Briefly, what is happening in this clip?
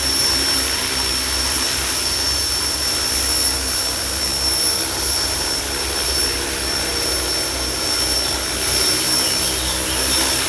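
Large agricultural crop-spraying drone flying and spraying overhead.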